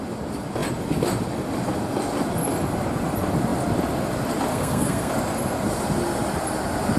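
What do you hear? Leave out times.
DD512 diesel shunting locomotive running along yard track.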